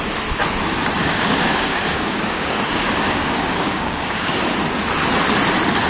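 Small sea waves washing in, a steady hiss that swells and eases every few seconds.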